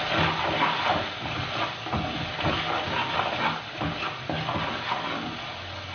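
Ground spices and ginger-garlic paste sizzling in hot oil in a nonstick kadai while a silicone spatula stirs and scrapes them round the pan: the masala being roasted (bhuna).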